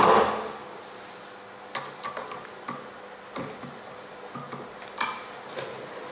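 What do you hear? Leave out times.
Metal clanks and knocks as a steel disc fitted with neodymium magnets is handled, set down on a wooden base and mounted on a motor's three-jaw chuck. There is a series of irregular knocks, some with a short metallic ring.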